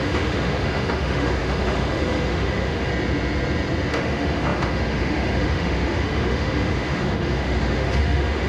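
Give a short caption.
Cinema film projector running in its projection room: a steady mechanical whirr and hum with a few faint clicks.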